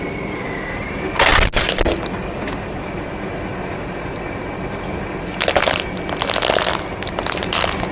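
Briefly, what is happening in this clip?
Objects breaking under a big vehicle tyre.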